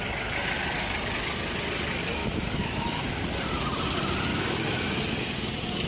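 Road traffic: car and motorcycle engines running as vehicles move past at close range, a steady low rumble with faint voices mixed in.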